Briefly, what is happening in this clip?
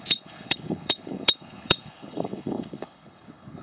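Copper-headed peg hammer driving a steel tent stake into snowy ground.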